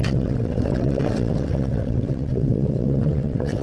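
Wind buffeting the microphone on an open boat deck, a steady low rumble, with a couple of light knocks about a quarter second and a second in.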